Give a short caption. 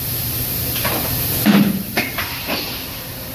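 Thermoforming machine under power.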